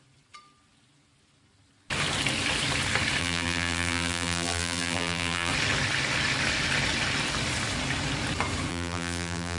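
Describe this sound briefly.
Chicken pieces frying in hot oil in an aluminium pot while being stirred with a spoon.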